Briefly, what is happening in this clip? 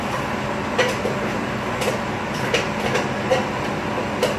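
Bread dough being kneaded by hand on a countertop.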